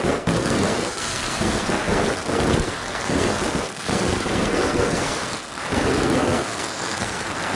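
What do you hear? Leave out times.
Crackling firework cake firing crackling stars overhead.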